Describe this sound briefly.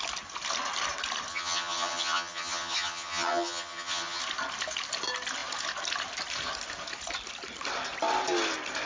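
Bone broth sloshing and splashing in a bowl as a dog drinks from it.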